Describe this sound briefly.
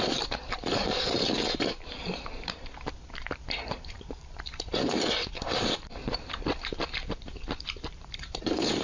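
Close-miked eating sounds of noodles in sauce being slurped and chewed.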